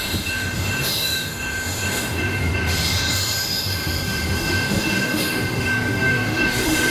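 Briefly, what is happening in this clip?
Loaded double-stack container well cars of a freight train rolling past, steel wheels clicking rhythmically over the rail with a continuous rumble. A steady high-pitched wheel squeal is held throughout.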